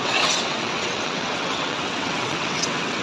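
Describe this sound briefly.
Steady rushing of a mountain river, an even hiss of flowing water, with a few faint clicks.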